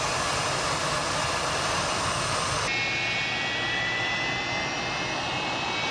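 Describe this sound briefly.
McDonnell Douglas MD-82's rear-mounted Pratt & Whitney JT8D turbofans running with a steady jet rumble and hiss.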